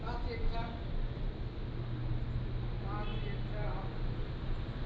THSR Tainan Station, Guiren District - Walking through the station
Walking through the station
Guiren District, Tainan City, Taiwan